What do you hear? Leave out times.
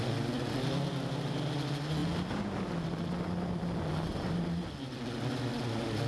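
Blade 350 QX quadcopter's brushless motors and propellers humming steadily, heard from the camera mounted on the drone, the pitch swooping up briefly a few times as the throttle changes.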